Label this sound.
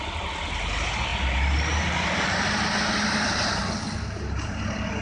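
truck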